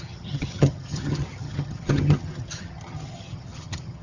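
A baby's hands knocking and patting on cardboard boxes: a few dull thumps, the loudest a little over two seconds in.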